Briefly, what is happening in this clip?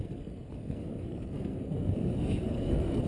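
Wind buffeting a helmet camera's microphone together with a mountain bike's tyres and frame rattling over a dry dirt downhill trail, a continuous rumble that swells and eases with speed.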